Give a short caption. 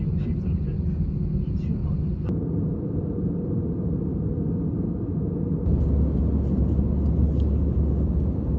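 Steady airliner cabin noise from a passenger seat, the constant sound of the engines and airflow strongest in the low range. The level shifts in steps several times where clips are cut together.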